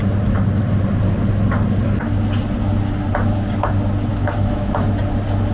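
Kitchen knife chopping tomatoes on a plastic cutting board: sharp, uneven taps, one or two a second, starting about one and a half seconds in. Under it runs a steady low hum.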